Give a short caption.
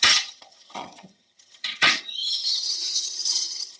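Clear plastic packaging crinkling and rustling as it is handled.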